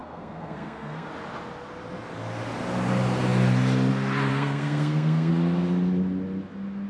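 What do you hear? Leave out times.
BMW M4 Competition's 3.0-litre twin-turbo inline-six.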